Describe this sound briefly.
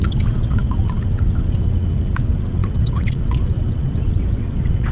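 Steady low wind rumble on the microphone with small waves lapping, a thin steady high tone and a few faint scattered clicks.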